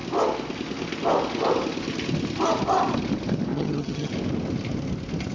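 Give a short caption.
Fila Brasileiro puppies yipping and barking in short, irregular calls as they play.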